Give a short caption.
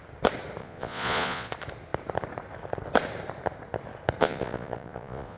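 Fireworks going off without pause: a rapid, irregular string of sharp bangs and pops.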